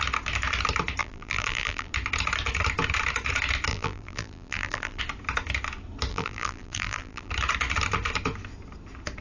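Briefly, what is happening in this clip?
Typing on a 60% custom mechanical keyboard with white linear Hi-Tek 725 "Space Invader" switches in a home-made aluminium sandwich case: a quick, continuous run of key clacks, broken by a few short pauses.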